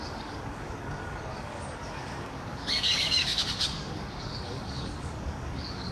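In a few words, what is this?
parakeet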